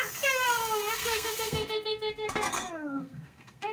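A baby's long, drawn-out high vocal sound, an excited squeal-like vowel held steady for about three seconds that falls in pitch at the end.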